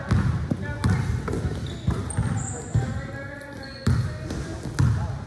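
Basketball being dribbled and bouncing on a hardwood-style gym floor, sharp bounces about once a second ringing in the hall.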